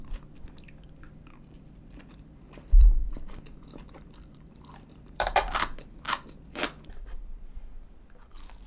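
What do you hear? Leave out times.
A person biting and chewing a crisp pan-fried hotteok (Korean sweet pancake), with crunching and small clicks of chopsticks and dishes.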